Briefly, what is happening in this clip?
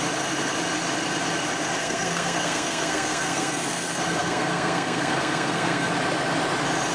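Steady whir of the laser welding cell's machinery running, with a constant high whine and a low hum.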